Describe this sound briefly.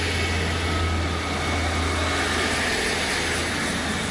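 Northern Class 150 diesel multiple unit pulling out of the platform: its underfloor diesel engines run with a steady deep hum.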